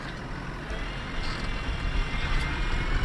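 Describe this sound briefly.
New Holland T6.160 tractor's four-cylinder diesel engine running steadily under load as it pulls a reversible plough through the soil, a heavy low rumble.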